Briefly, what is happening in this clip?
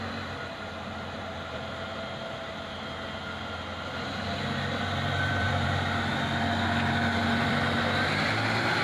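Komatsu HD785 haul truck's V12 diesel engine running and growing steadily louder as the truck comes closer, with a high wavering whine above the deep engine note.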